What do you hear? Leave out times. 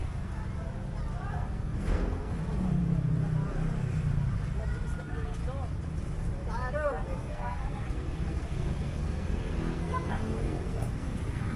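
Busy street ambience.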